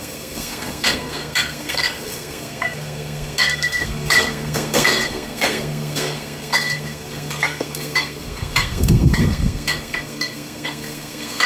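Small household items being picked up and set down on a metal wire shelf, clinking and knocking at irregular intervals, some strikes ringing briefly, with a heavier low thump about nine seconds in.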